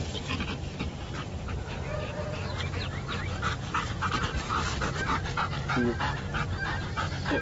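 A black retriever dog panting, fairly faint.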